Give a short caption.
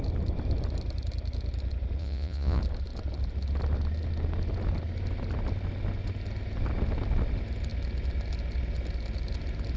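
Yamaha Super Ténéré parallel-twin engine running at low road speed on a rough descent, with the bike knocking and rattling over rocks and ruts a few times.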